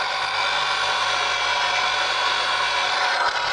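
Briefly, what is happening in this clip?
Small high-speed electric rotary tool spinning a fibre sanding disc against a cast aluminium motorcycle wheel hub, scuffing off old silver paint so new paint will adhere.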